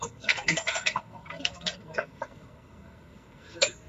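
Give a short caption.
Sharp clicks and clacks of backgammon play: checkers set down on the board and dice rolled.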